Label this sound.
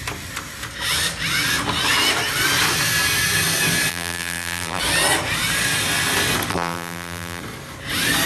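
robot motor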